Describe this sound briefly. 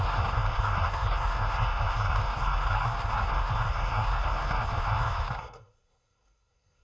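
Łucznik KL.441 electric sewing machine running at speed while stitching a zigzag seam, in three runs.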